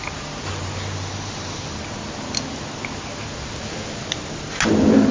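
Small brass screws and a brass end plate being handled on a rosewood spirit level, with a few faint clicks. Near the end comes one sharp click, then a rough, continuing grinding as a small screwdriver starts turning a brass screw into the wood.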